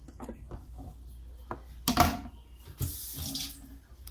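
A knife knocking through watermelon rind on a plastic cutting board, a loud knock about two seconds in as the knife is put down, then a short rush of water at a kitchen sink.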